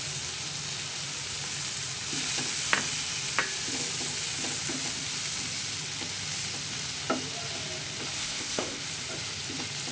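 Shredded cabbage, carrot, capsicum and onion sizzling in hot oil in a non-stick frying pan while a wooden spatula stirs and scrapes them, with a few sharp taps of the spatula on the pan.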